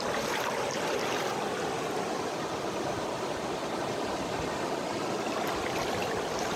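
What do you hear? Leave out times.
Shallow river running over stones: a steady rush of flowing water.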